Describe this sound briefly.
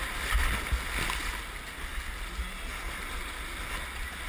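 Whitewater rapids rushing around a racing kayak as it is paddled downstream, with paddle strokes splashing and a low rumble on the microphone.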